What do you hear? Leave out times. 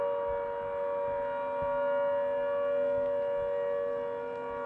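Harland & Wolff shipyard siren sounding a loud, steady chord.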